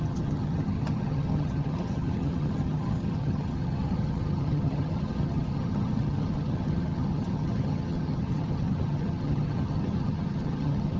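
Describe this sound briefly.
Airliner cabin noise in flight: the steady, even drone of the jet engines and rushing air heard at a window seat, heaviest in the low range.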